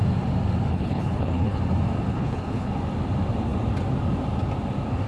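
Steady low rumble of a moving vehicle's engine and tyres on the road, heard from inside the cabin.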